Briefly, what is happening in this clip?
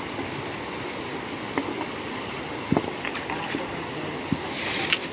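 Steady rush of a shallow, rocky mountain river, with a few short sharp knocks scattered through it.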